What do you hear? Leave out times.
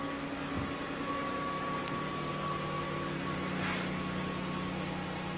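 Steady machine hum with a few constant tones, unchanging throughout.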